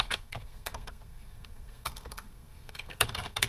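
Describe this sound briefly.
Typing on a computer keyboard: irregular key clicks in short runs.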